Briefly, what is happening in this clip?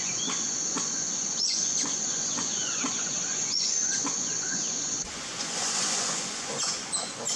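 Forest ambience.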